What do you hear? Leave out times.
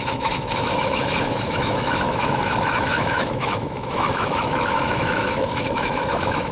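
Scroll saw running and cutting fretwork in a thin wooden board, a steady buzzing hum with the rasp of the blade in the wood.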